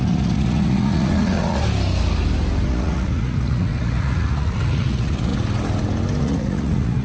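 ATV engines running as quad bikes ride one after another past on a muddy trail. The engine note shifts lower about a second in and keeps rising and falling as each machine goes by.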